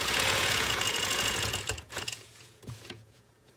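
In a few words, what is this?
quilting machine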